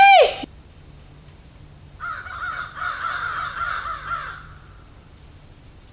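Animal calls: one short, loud call that drops in pitch, then about two seconds later a softer, wavering, chattering call lasting about two seconds.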